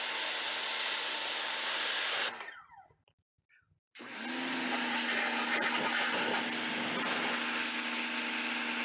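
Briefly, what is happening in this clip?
Ryobi 1600 psi electric pressure washer running, its motor humming steadily under the loud hiss of the high-pressure water jet striking a wooden tabletop.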